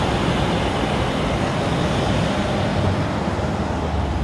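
Car running with a steady low rumble under a wide rushing noise.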